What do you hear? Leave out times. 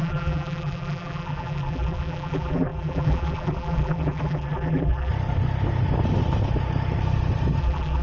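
Triumph Trident 660's three-cylinder engine heard from the rider's seat.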